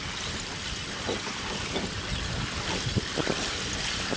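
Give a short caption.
Broken thin river ice, many small shards clicking and crackling as they jostle in a boat's wake, over a steady hiss of water.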